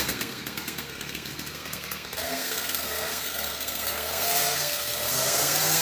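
Petrol string trimmer engine catching on a pull of the starter cord and then running steadily, its pitch climbing a little about halfway through as it is revved.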